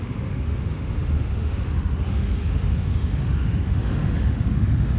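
Steady low rumble of road traffic on a busy street: engines of passing vehicles, growing slightly louder toward the end.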